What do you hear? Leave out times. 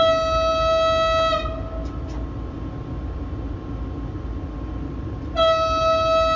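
Train horn.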